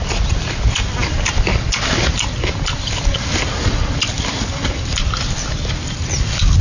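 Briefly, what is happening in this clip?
A person chewing a mouthful of raw salmon and fresh greens close to the microphone.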